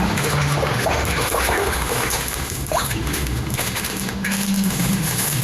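Coconut milk pouring from a plastic bag into a wide pan already full of coconut milk: a steady liquid gush and splash as it fills.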